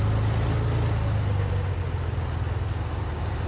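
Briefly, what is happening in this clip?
Heavy multi-axle mobile missile launcher truck driving slowly past, its engine running with a steady low rumble.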